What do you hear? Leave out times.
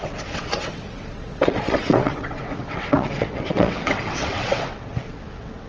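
Cardboard packaging of a Google Nest Mini being handled.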